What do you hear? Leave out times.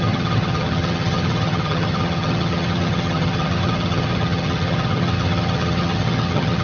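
Super 8 film projector running with a steady, low hum.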